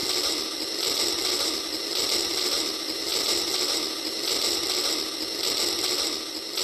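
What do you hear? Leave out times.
Rail King remote-control toy train's small motor and gears running as it rolls along its track: a steady mechanical clatter of clicks that swells in regular pulses.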